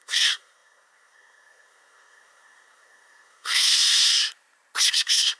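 Woodpecker hammering at the bark of a pine trunk in bursts of rapid strikes: a short burst, then a longer one of almost a second, then three quick bursts.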